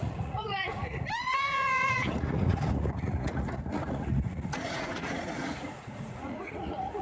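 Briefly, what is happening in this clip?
Roller-coaster riders shrieking, yelling and laughing over the steady rush of wind and the rumble of the cars on the track.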